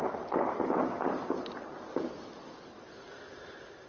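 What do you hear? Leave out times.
Heavy gunfire.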